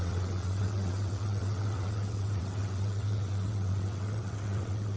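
An engine running steadily with a low, even drone, over a rushing wash of floodwater.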